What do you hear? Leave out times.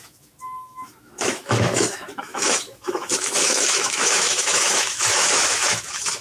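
Rummaging through zip-lock plastic bags and a plastic box of beads: plastic crinkling and beads rattling in two long spells.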